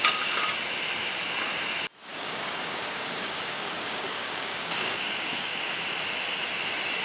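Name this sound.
gas stove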